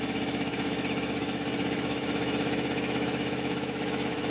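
Motorhome engine running steadily while driving, a constant drone with road noise, heard from inside the cab.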